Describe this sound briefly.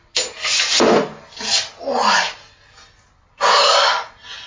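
A woman's voice making short wordless gasps and exclamations in several bursts with short pauses between them, the pitch often sliding down.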